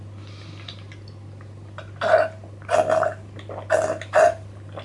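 A man sips a fizzy pineapple drink through a metal straw and makes four short throaty mouth sounds, starting about two seconds in and coming roughly every half to one second.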